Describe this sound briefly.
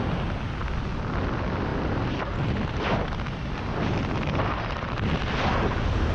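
Wind buffeting an action camera's microphone during a parachute descent under an open canopy: a loud, low rushing noise that swells and eases.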